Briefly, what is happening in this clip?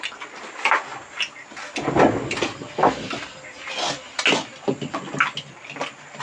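Close-up eating sounds: chewing and mouth noises, broken by scattered light clicks and short bursts.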